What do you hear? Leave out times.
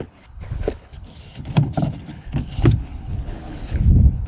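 Cardboard packing being pulled and handled against a plastic kayak hull: irregular rustling, scraping and knocking, with several heavier thuds.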